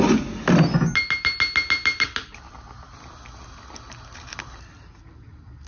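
Kitchen food-prep handling: a few knocks and rustles, then a quick run of about a dozen ringing clinks in just over a second, then only faint handling noise.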